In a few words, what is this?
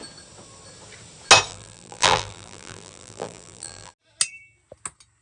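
tyre tools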